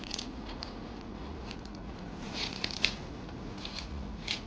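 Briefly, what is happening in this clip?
A metal spoon scraping the seeds and white membrane out of a halved jalapeño pepper: a run of short, scratchy strokes.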